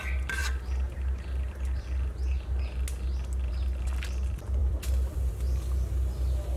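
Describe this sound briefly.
Metal ladle stirring and clinking against an aluminium soup pot.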